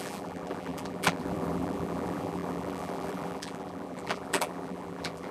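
A screw and screwdriver knocking against the metal rack rail and blanking panel while the panel is screwed on: a sharp metallic click about a second in, and a quick cluster of three clicks near the end, over steady background noise.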